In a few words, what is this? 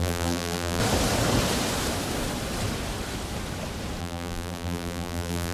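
surf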